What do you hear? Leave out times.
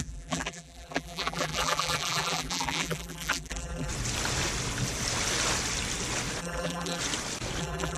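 A knife cutting into a thin plastic bottle.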